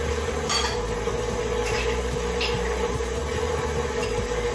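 Tilt-head stand mixer's motor running steadily with a constant whine, and a single sharp tap less than a second in.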